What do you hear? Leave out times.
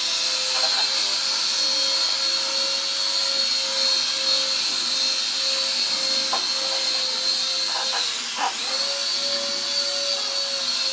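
Small electric motors and rotors of an Air Hogs Helix 360 toy RC flyer whirring steadily in flight.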